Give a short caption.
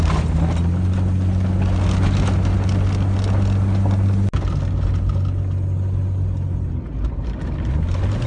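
Toyota Land Cruiser engine running steadily from inside the cab on a rough dirt road, its pitch shifting down and back up a few times as the speed changes, over constant road rumble and rattling from the gravel track.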